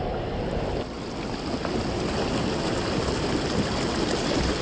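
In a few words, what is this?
RC car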